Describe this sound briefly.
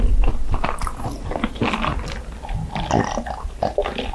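Biting into and chewing flaky Portuguese egg tarts (natas): a steady run of crisp pastry crunches and crackles, with a few louder clusters of bites.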